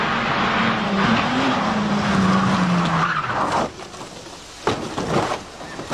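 A hatchback rally car's engine running hard with its tyres skidding as it slides, its engine note sagging slightly. After about four seconds the noise drops away and a few heavy knocks follow as the car rolls over onto its roof.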